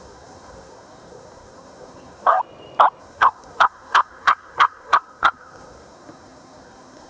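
A run of about nine short, sharp turkey yelps, roughly three a second and quickening slightly, starting about two seconds in and stopping about three seconds later.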